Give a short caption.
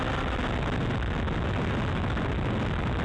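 Loud, constant wind noise blasting the microphone of a keychain camera on a 2008 Honda CBR1000RR being ridden on the road. The bike's inline-four engine is heard faintly underneath, its pitch climbing a few times as it pulls through the gears.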